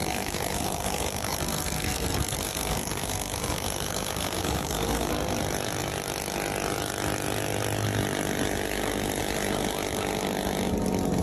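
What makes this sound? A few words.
engine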